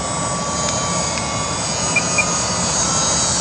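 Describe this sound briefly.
E-flite UMX Timber micro RC plane in flight.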